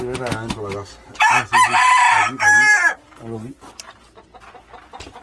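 Gamecock rooster crowing once, a loud, harsh crow of nearly two seconds starting about one and a half seconds in.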